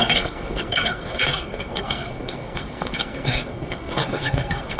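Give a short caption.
Spoons and forks clinking and scraping faintly against plates as people eat.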